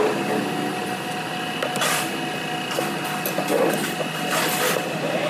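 Metal knocks and clanks as a steel bar is fitted into a lathe's three-jaw chuck, the loudest just at the start, over a steady machine hum. Near the end the lathe spindle starts turning.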